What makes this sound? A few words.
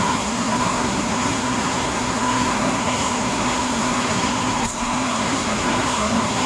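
engine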